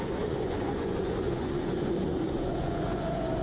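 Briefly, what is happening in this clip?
Kart engine running hard, its pitch climbing in several long rises as it accelerates and dropping back as it slows, over heavy rough rattling and wind noise.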